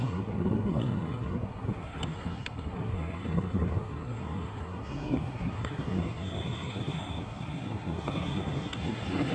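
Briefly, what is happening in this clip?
Radio-controlled P-47 Thunderbolt scale model flying passes, its motor and propeller drone swelling and fading, with the pitch falling as it goes by.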